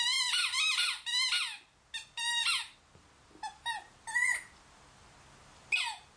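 Yellow rubber squeaky toy squeaking as a dog bites and chews it: a run of rapid, wavering squeaks for the first few seconds, shorter bursts about four seconds in, and one more near the end.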